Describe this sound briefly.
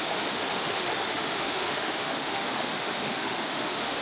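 Steady rushing of running water, like a forest stream, with no distinct events.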